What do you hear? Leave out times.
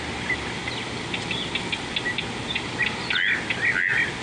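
Wild birds calling: a busy run of short, quick, high chirps.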